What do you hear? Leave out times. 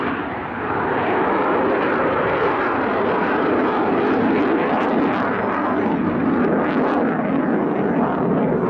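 Saab JAS 39C Gripen fighter's single Volvo RM12 turbofan jet engine, heard from the ground during a display, running loud and continuous. Its pitch sweeps slowly as the jet turns and climbs overhead.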